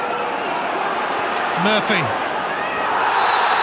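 Football stadium crowd noise, a steady roar under TV commentary, swelling about three seconds in as a challenge goes in.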